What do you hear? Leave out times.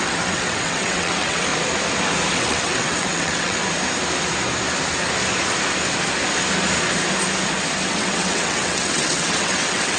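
Corn puff snack production line running: steady, loud machine noise of the extruder and its motors and fans, with a low steady hum underneath.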